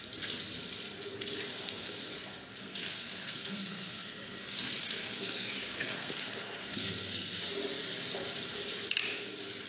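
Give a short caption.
Water running from a bathroom sink tap into the basin, with hands under the stream.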